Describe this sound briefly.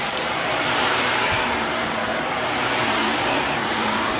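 Shark Navigator Lift-Away Deluxe upright vacuum running steadily over a rug.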